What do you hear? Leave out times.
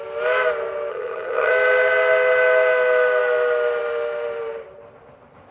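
Narrow-gauge steam locomotive's whistle blowing a chord of several tones.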